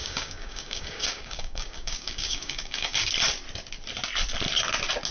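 A foil Pokémon booster pack wrapper being torn open and crinkled by hand, with a steady run of crackles as the pack is opened and the cards are worked out.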